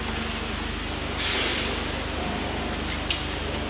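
A sharp hiss starts about a second in and fades away over about a second, over a steady low hum. A few faint metal clicks come later, as a hex key works a bolt on the machine's metal bracket.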